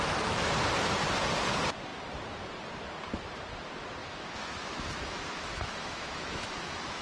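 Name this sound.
waterfall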